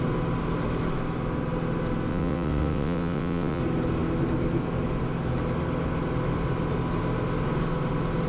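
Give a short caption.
Compact tractor engine running steadily, heard from inside the tractor's cab while it drives a rear-mounted stump grinder.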